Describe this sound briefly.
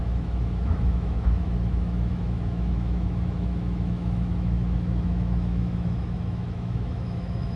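Running noise of a JR 211 series electric multiple unit heard inside the passenger car: a steady low rumble of wheels on rail under a constant hum.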